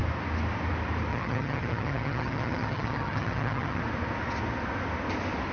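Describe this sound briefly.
Steady low rumbling noise with an even hiss above it, unchanging throughout.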